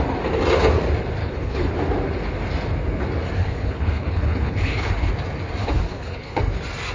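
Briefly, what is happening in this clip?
Freight train's container wagons rolling past close by: a steady rumble of steel wheels on rail with repeated clacks as the wheels cross the bolted rail joints.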